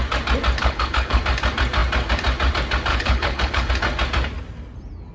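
Nissan SR four-cylinder engine being cranked over by its starter with the spark plug wires disconnected, turning over in an even rhythm without firing, to get oil pressure up before a first start. A click runs through the cranking, which the owner suspects is a collapsed hydraulic lash adjuster. The cranking stops a little before the end.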